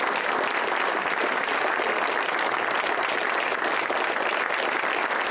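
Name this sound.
applause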